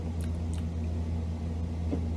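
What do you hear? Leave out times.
Steady low hum of room tone with a few faint, short clicks scattered through it.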